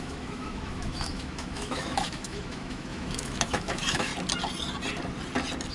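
Metal ladle stirring thick dal palak in an aluminium pressure cooker, with irregular light clinks and scrapes of the ladle against the pot.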